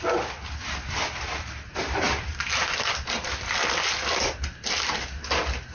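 Thin plastic packaging crinkling as hands handle and work at a small plastic bag of toilet-seat mounting hardware, in irregular rustles with a louder crinkle about four seconds in.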